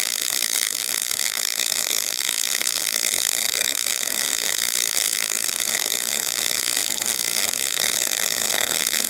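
MIG (gas metal arc) welding arc running steadily with a continuous crackling hiss as a cap pass is laid uphill on a vertical groove-weld plate.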